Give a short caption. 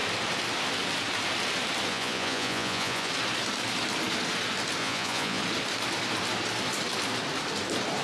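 HO-scale model trains rolling along the layout's track.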